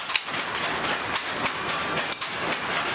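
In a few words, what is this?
hand loom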